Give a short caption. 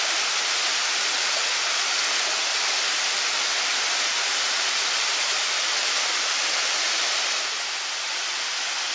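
A small waterfall of thin strands over a rock face, splashing steadily into a pool.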